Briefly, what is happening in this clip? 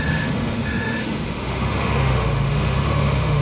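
Heavy diesel construction machinery running.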